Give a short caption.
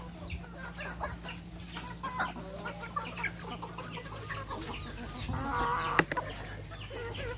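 A mixed flock of chickens clucking and calling as they feed, with many short sharp taps scattered through.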